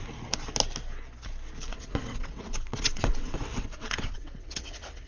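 Trading cards and their packaging being handled and sorted: an irregular string of light clicks, taps and rustles.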